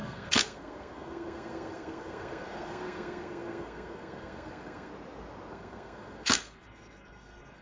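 Two sharp camera shutter clicks, about six seconds apart, over a steady low background noise.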